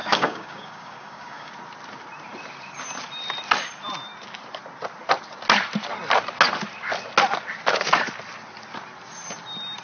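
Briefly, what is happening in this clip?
Cardboard boxes being struck and crushed: scattered knocks and slaps.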